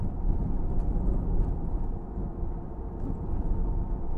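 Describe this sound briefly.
Ride noise inside a moving car.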